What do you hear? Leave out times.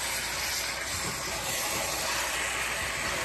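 Curried butternut squash sizzling in a stainless steel pot as it is stirred, a steady hiss. The squash is cooking in its own released water.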